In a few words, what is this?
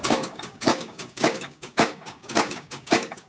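hiss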